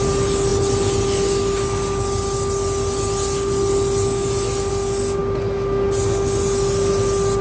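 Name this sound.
air blow gun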